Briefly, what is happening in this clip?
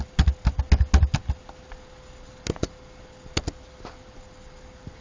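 Computer keyboard typing in about six short bursts of rapid keystrokes, with single clicks between them, over a faint steady hum.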